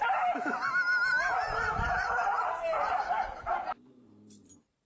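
Dog whining in high, wavering cries for nearly four seconds, cut off suddenly.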